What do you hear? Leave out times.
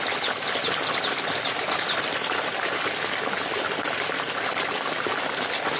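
Forest ambience.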